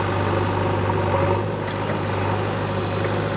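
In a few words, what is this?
backhoe loader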